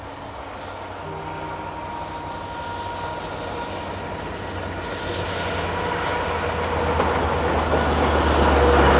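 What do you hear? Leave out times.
SNCF BB 67300-class diesel locomotive hauling a short train of works wagons, approaching and passing.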